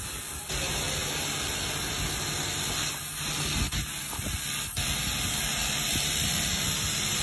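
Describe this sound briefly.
Outdoor street ambience while walking: road traffic passing, with a low rumble of wind on the phone's microphone.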